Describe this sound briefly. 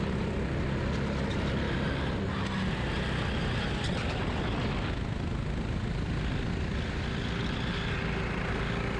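Go-kart engine running at racing speed, its pitch rising and falling with the throttle.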